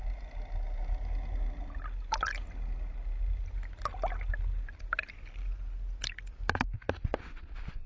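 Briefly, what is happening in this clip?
Water gurgling and sloshing as heard by a camera held under the sea surface, over a low steady rumble.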